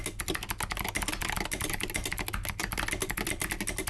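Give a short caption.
Custom Vortex Pok3r mechanical keyboard with Zealiostotle switches (clicky, Zealio-based hybrids with click jackets) and SA-profile keycaps, typed on continuously at a brisk, even pace.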